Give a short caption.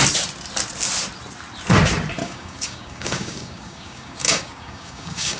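Large cardboard shipping box being handled and pulled open: a handful of separate scrapes and knocks.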